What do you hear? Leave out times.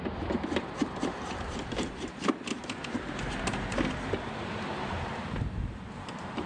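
Irregular knocks, taps and clicks of the pool robot's plastic parts being handled while it is taken apart or put back together, over a steady background hiss.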